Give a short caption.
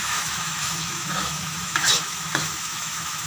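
Water spinach sizzling as it is stir-fried in a steel wok.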